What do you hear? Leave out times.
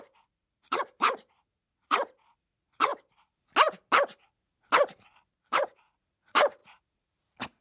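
Chihuahua barking.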